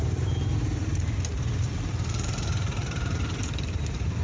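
A steady low rumble like engine noise, with a few light metallic clicks from tongs on a grill grate.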